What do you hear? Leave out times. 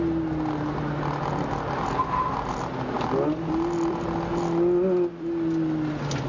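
Toyota Echo's 1.5-litre four-cylinder engine heard from inside the cabin while lapping a racetrack, over tyre and road noise.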